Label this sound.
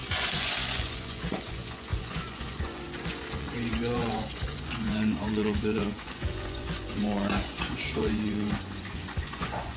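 sizzling oil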